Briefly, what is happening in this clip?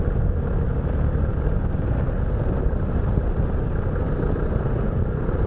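Suzuki Gixxer's single-cylinder engine ticking over with even low pulses.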